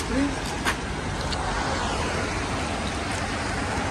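Steady street ambience with a low traffic rumble, and a few faint voices near the start.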